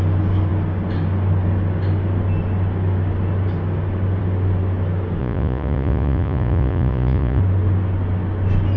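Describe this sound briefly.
Otis 2000 H hydraulic lift car running.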